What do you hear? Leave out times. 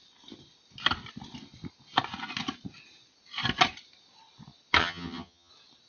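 Snow being scooped and scraped off a path: a series of irregular crunching scrapes, about eight or nine strokes spread unevenly through the stretch.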